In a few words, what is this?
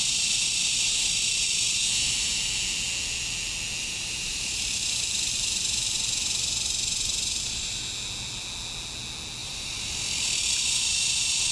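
cicada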